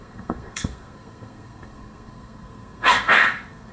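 A man exhaling cigar smoke: two short breathy puffs close together about three seconds in.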